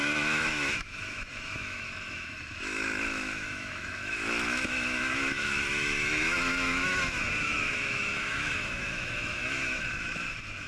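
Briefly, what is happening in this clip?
Off-road dirt bike engine revving up and down as the throttle opens and closes, the pitch rising and falling repeatedly through the gears. Scattered sharp knocks and rattles run over it.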